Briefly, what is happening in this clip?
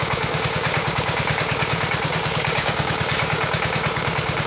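Engine of the well-drilling rig running steadily, with a fast, even beat.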